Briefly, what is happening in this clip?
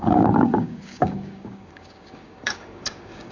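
Scattered metal clinks, taps and knocks of an alloy wheel and its lug nuts being handled as the wheel goes back onto the hub.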